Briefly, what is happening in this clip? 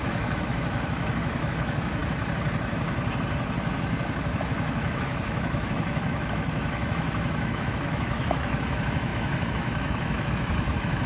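Mercedes-Benz Citaro city bus idling at a stop, its engine running steadily.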